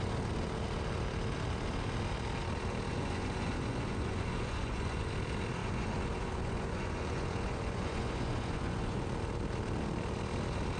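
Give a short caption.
Racing kart's small engine running hard on track, its pitch rising and falling a little as the kart goes through the corners, over a steady rush of wind and road noise.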